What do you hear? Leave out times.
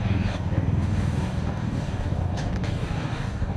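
Honda CB650F's inline-four engine running steadily at low revs.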